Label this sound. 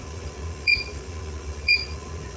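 gas leak detector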